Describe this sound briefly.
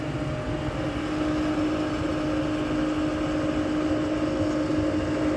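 Steady mechanical hum of an automatic car wash's machinery, with a car rolling slowly out of the wash tunnel.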